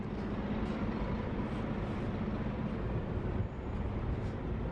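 Articulated diesel city bus pulling away from the stop and driving past close by: a steady low engine hum over heavy road and tyre noise.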